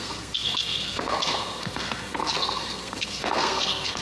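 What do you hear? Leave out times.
Tennis rally on a hard court.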